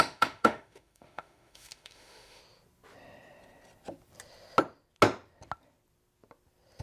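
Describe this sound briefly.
Round wooden mallet striking a 5/8-inch bench chisel, chopping waste out of 7/8-inch mahogany.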